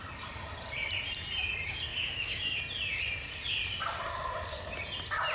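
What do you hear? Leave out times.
Wild turkey gobbler gobbling.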